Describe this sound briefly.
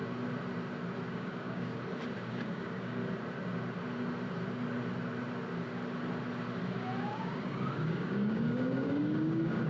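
Onboard a new Hitachi Rail tram: a steady electrical hum while it stands.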